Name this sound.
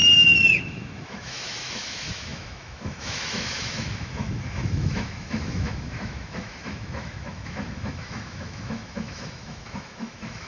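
steam locomotive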